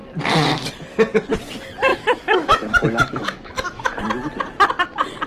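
Canned laughter from a dubbed-in laugh track: a run of quick, repeated chuckles starting about half a second in, mixed over film dialogue.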